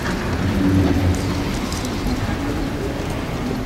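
Pigeon cooing in two low phrases over a steady background hiss, with faint scattered ticks.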